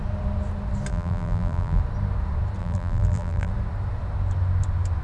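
A few faint, sharp clicks and light taps of the transmission fill cap and dipstick being handled in the engine bay, over a steady low rumble.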